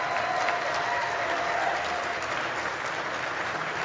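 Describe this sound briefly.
Audience applauding after an a cappella quartet's performance.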